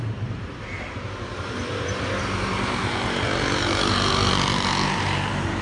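Small pickup truck driving past on the road, its engine and tyre noise growing louder over a few seconds and easing off near the end.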